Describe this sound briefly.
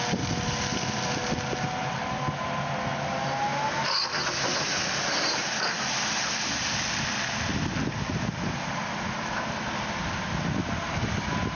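Sennebogen 6140E HD dragline crane's Cat C27 diesel engine running steadily under working load.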